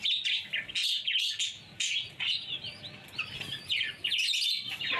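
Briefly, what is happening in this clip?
Many small aviary birds chirping and chattering without pause, a dense tangle of rapid high chirps.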